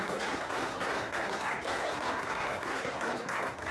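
A small crowd applauding steadily, with a few voices over the clapping.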